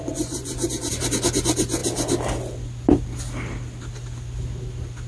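Pencil scribbling quickly back and forth on paper, about nine strokes a second, shading in a small area dark. It stops after a couple of seconds, and a single sharp tap follows shortly after.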